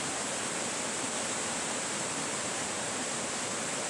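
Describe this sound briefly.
White-water rapids on a wide river, the water rushing steadily over rocks.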